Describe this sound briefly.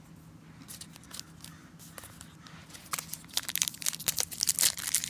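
Foil wrapper of a Momentum NFL trading card pack crinkling and tearing as fingers pull it open.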